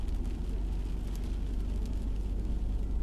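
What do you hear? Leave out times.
Car driving on a wet road, heard from inside the cabin.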